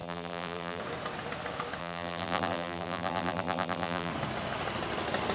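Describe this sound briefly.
A procession of motorcycles, Harley-Davidson touring bikes among them, riding slowly past at low revs.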